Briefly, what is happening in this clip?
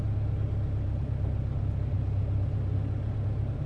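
Vehicle engine and road rumble heard from inside the cabin while driving in slow traffic.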